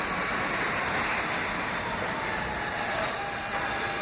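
Kawasaki R160B subway train running past the platform on its rails with a steady rolling noise; it eases off slightly near the end as the last car goes by.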